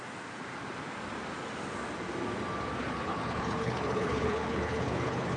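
Freight train of double-stack container cars rolling over a steel girder bridge, mixed with cars driving on the street beneath. The rumble grows steadily louder, and a thin steady squeal comes in about halfway.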